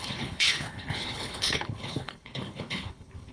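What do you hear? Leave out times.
Large bolt cutters cutting short lengths of steel rod and ribbed rebar: a series of sharp metallic snaps at irregular intervals, one for each cut. Between the snaps come metallic clinks as the jaws are reset and cut pieces fall onto paving stones.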